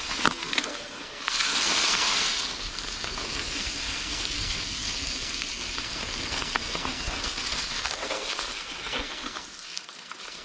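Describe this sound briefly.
Canyon Strive enduro mountain bike riding down a forest dirt trail, heard from a GoPro worn by the rider: steady noise of tyres rolling over dirt and leaves, with many small clicks and knocks from the bike rattling over bumps and roots, over a low rumble.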